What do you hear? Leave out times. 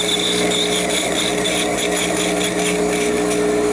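Rancilio Silvia's vibratory pump humming while steam and hot water hiss out of the open steam wand: the boiler is being purged of steam and refilled with cooler water to bring it down to brew temperature.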